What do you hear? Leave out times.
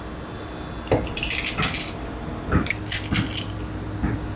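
Kitchenware being handled: a series of sharp clinks and clatters at irregular intervals.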